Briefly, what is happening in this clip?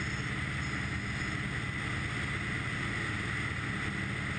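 Light aircraft's engine running steadily in flight, mixed with wind rushing over an externally mounted microphone; the sound stays loud and even throughout.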